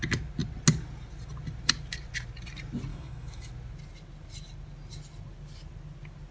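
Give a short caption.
Light clicks and taps of small metal tools and pistol parts being handled while G10 grip panels are fitted onto a Springfield Armory 911 frame.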